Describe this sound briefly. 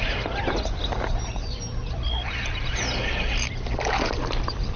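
Spinning reel being cranked as a small bass is reeled in, with faint ticking from the reel.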